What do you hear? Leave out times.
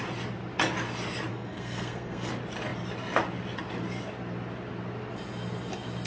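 Steel spatulas scraping and rubbing across a stainless steel ice-cream cold plate, rolling up and gathering frozen ice cream, with several sharp metal taps and clicks. A steady low machine hum runs underneath.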